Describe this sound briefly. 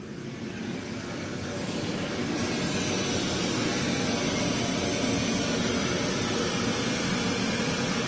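Steady hiss of pink noise from an omnidirectional loudspeaker, the test signal for a sound insulation measurement, heard loud through the room's open door.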